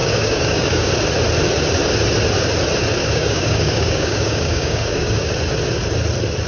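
Oat Foundry split-flap display with many flaps flipping at once, a dense, continuous clatter that cuts off suddenly near the end as the flaps come to rest on a new message.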